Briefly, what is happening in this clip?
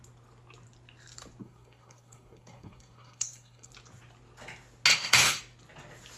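Metal fork and knife clicking and scraping against a glass cutting board.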